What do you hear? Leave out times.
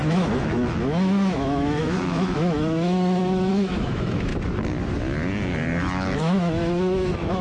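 Motocross bike engine revving up and down over and over as the rider accelerates and shifts, picked up by the bike's onboard camera.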